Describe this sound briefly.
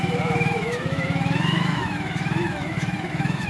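Hero Splendor motorcycle's small single-cylinder four-stroke engine running steadily at low speed while the bike is ridden slowly up a ramp.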